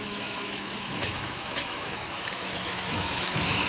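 HO-gauge model diesel railcar (KiHa 58) running past on the track: a steady rolling hiss with a low motor hum that fades in and out, and a few sharp clicks as the wheels cross rail joints.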